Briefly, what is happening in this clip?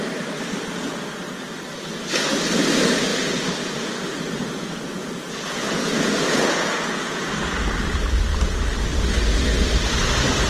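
Surf breaking on a shingle beach.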